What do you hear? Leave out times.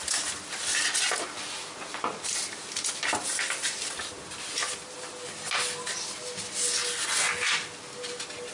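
Handling noises on a wooden tabletop: small objects and cardboard pieces set down and moved, with scattered sharp clicks and taps at irregular intervals.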